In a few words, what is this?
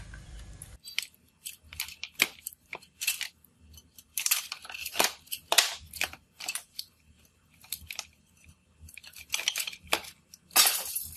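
pipe cutter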